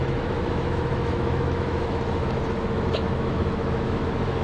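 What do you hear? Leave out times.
Steady engine and road noise inside the cabin of a moving car: a constant low rumble with a steady droning tone.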